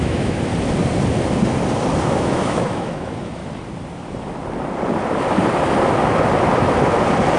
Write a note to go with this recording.
Sound of the waves, Circular stone coast, Zoom H2n MS +XY